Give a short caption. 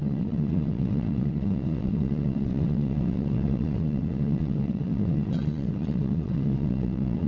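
Airbus A320-211's CFM56 jet engines at takeoff thrust, heard from inside the cabin behind the wing, as the airliner accelerates down the runway.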